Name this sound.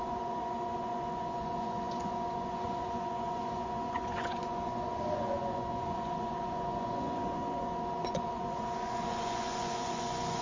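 hot air gun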